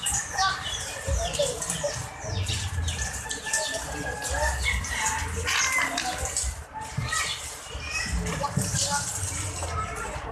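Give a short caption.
Outdoor background of distant voices and animal calls.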